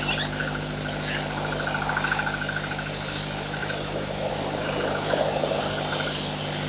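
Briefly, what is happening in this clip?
Wild birds chirping and calling continuously.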